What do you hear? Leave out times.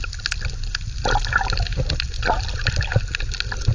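Water sloshing and gurgling around a snorkeler's camera, heard underwater: a steady low rumble with many scattered sharp clicks and pops.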